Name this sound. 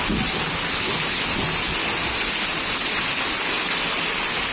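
rain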